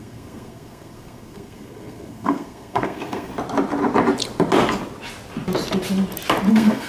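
Sharp plastic clicks and knocks, starting about two and a half seconds in, as a push-pin clip is pried out of a Mustang GT's plastic front bumper cover with a screwdriver and a plastic trim tool, and the loosened bumper cover knocks as it is pulled away. Short low murmurs of voice come in between.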